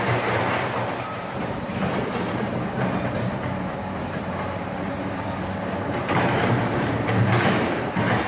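Komatsu PC200 hydraulic excavator's diesel engine and hydraulics running steadily as it works its boom and bucket in dirt, growing louder about five and a half seconds in.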